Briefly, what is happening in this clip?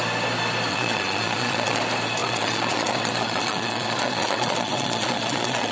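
Compact tractor's diesel engine running steadily at constant speed while driving a rear-mounted Şahtiman 155 rotary tiller, with a fast mechanical rattle over the engine's steady hum.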